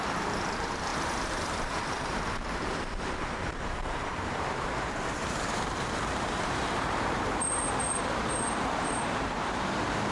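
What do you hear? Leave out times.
Steady road traffic noise of vehicles passing along a city street.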